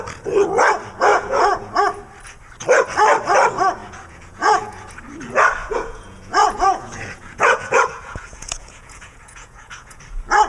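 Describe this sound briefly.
A tan dog barking repeatedly behind a fence. It opens with a short whine.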